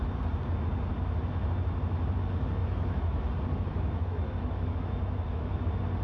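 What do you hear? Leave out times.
Steady low drone of a vehicle travelling at speed, engine and tyre rumble on a wet road heard from inside the cabin.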